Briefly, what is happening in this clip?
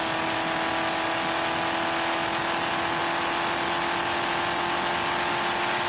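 Dodge Challenger Hellcat's supercharged 6.2-litre V8 at full throttle from a standstill, heard from inside the cabin.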